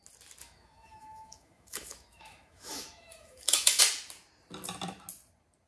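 Duct tape being worked off the roll and cut with scissors: a few light crackles, then two loud rasping rips about four and five seconds in.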